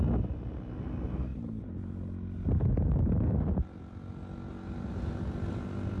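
Motorcycle engine running steadily while riding, with two loud bursts of noise on the microphone: one at the start, and one lasting about a second from two and a half seconds in that cuts off suddenly.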